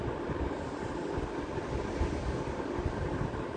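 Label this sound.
kneading dough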